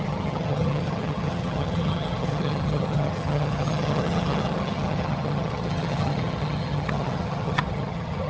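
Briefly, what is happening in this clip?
Steady low rumble of slow, congested city traffic heard from inside a vehicle's cabin, engines idling and crawling, with indistinct voices in the background.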